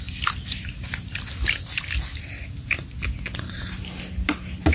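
A hand scraping and patting wet sand in a shallow muddy puddle while digging out snails: soft squelches, small splashes and irregular clicks, a little louder about four and a half seconds in, with a steady high-pitched hum in the background.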